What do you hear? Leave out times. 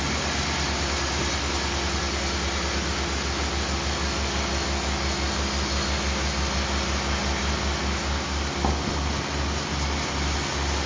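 Bandsaw sawmill running steadily, its blade finishing a cut through a large log.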